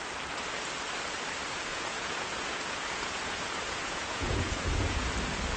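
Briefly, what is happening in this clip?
Heavy rain falling steadily and evenly.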